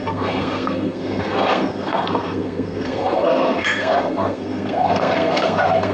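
Metal spoon stirring thick milk in a metal cooking pot: sloshing liquid with the spoon scraping and clinking against the pot's sides and bottom, in uneven strokes with a few sharp clicks.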